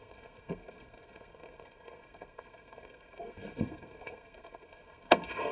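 A single shotgun shot from a Stoeger 2000 semi-automatic 12-gauge about four and a half seconds in, sharp and loud with a short echo after it. Before it only a few faint knocks.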